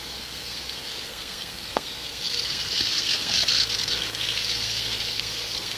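Insects chirring steadily in a high-pitched chorus, swelling louder for a couple of seconds near the middle. A single sharp click about two seconds in.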